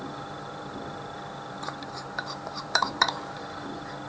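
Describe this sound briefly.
Metal spoon clinking a few times against a ceramic bowl while scooping a sticky paste.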